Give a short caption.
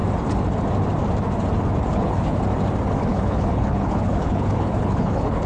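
A steady, unbroken engine-like drone with a low hum under a rushing hiss, holding level throughout.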